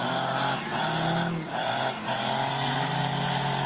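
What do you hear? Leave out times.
Pickup truck's engine held at high revs in a burnout, spinning its rear tyres.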